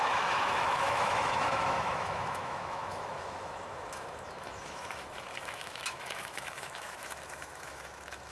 At the community gardens. Rumbling of the irrigation channel. Passing-by of a bike and a train.
Ille-sur-Têt, France, 18 July 2011